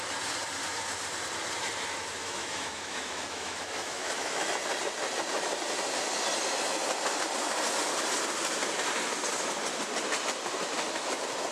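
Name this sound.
freight train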